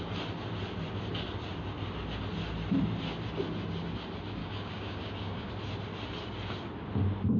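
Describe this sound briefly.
Cloth wiping marker off a whiteboard.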